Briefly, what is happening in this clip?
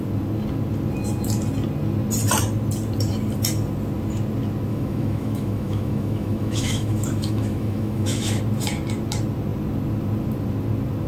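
Steady low hum throughout, with scattered light clicks and taps of a plastic fork against a small plastic dessert cup as a piece is lifted out and eaten.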